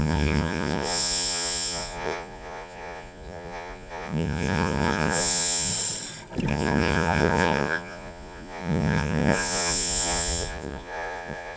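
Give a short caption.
Scuba diver breathing through a regulator underwater.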